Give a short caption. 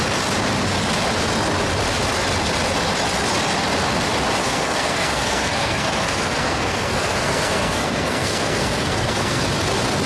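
Freight train cars rolling past close by, a steady loud noise of steel wheels on rail that does not let up.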